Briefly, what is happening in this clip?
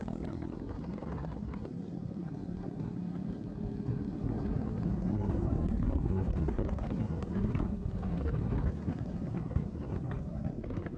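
Small motorcycle and scooter engines running while riding along at road speed, with wind buffeting the microphone.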